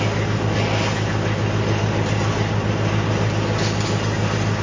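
An engine running steadily at one constant speed: a low, even hum with a hiss over it.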